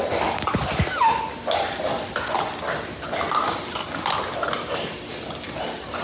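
Labrador retriever puppies whimpering and squeaking at feeding time: short high calls, some falling in pitch, over scattered clicks and knocks.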